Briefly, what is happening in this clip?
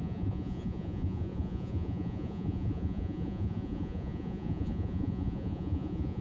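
Jet engines of an Airbus A320-family airliner at takeoff thrust, a loud, steady rumble heard from inside the cabin through the takeoff roll and initial climb.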